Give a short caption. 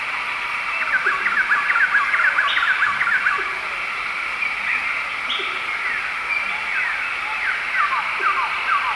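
Chorus of frogs calling.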